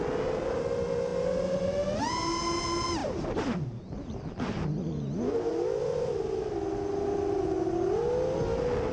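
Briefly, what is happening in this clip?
FPV racing quadcopter's brushless motors (MCB Primo 2207, 2450 kV) spinning 6x4.5 tri-blade props, whining in a pitch that rises and falls with the throttle.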